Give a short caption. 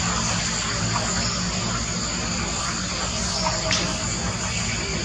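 Steady high-pitched chorus of insects such as crickets or cicadas.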